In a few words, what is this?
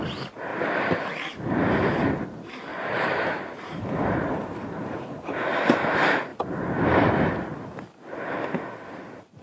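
breathing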